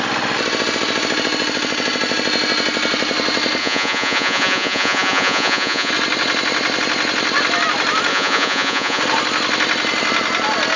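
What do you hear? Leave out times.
Tractor engine running steadily while pulling a trailer, heard from the driver's seat.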